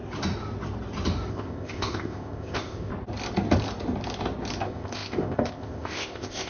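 Metal hand tools and fittings clicking and clanking irregularly against a Mercruiser Alpha One Gen 1 gimbal housing as parts are fitted to it.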